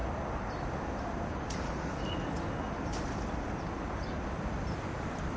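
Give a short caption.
Airbus A310-300 jet airliner on its takeoff run, its twin turbofan engines at takeoff power giving a steady, even jet noise as it accelerates down the runway and rotates.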